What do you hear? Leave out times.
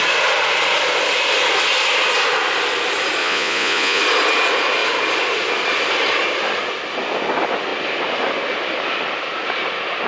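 Airbus A321 jet engines running loud and steady as the airliner rolls down the runway, with a thin whine over the roar.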